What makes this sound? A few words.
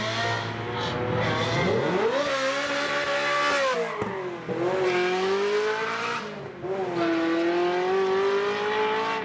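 car engine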